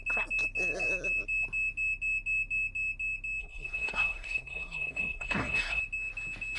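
Smoke alarm beeping in a rapid, even pulse of one high steady pitch, about three beeps a second, set off by smoke. Some thuds come in about four seconds in.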